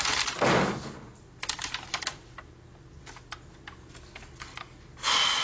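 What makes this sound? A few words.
clicks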